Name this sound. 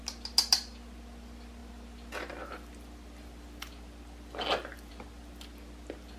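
whisk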